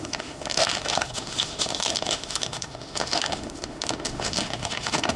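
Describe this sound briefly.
A Topps Chrome trading-card pack's wrapper crinkling and tearing as it is opened by hand, in several short bursts of crackle.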